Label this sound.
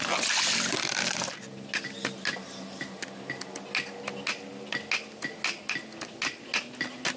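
running water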